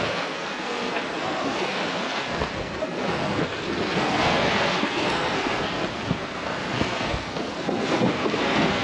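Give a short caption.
Sea water rushing and splashing past a sailboat's hull while under sail offshore, with wind buffeting the microphone.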